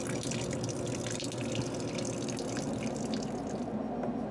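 Water pouring and dripping onto wet pavement: coolant draining from the Dodge 440 engine block, with scattered drip ticks. The splashing drops away a little before the end, leaving a low hum.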